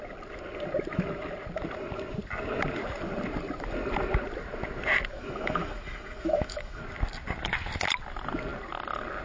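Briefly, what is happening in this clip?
Muffled underwater sound picked up by a snorkeller's camera: water sloshing and bubbling against the housing, with sharp clicks and knocks now and then.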